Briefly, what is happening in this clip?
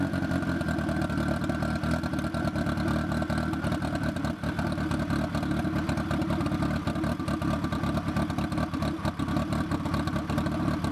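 Turbocharged Honda K-series engine running at a steady note.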